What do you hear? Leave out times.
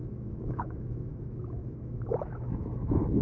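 Kayak sitting on the water: a steady low rumble with faint water sounds against the hull, broken by a few brief knocks.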